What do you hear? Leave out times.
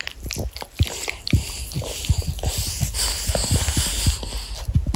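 Yorkshire Terrier nibbling and mouthing at a French Bulldog's face: faint, irregular wet clicks and smacks of a dog's mouth.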